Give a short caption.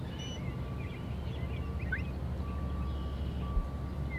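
Wild birds singing and chirping over a steady low outdoor rumble, with an evenly repeated single note running throughout.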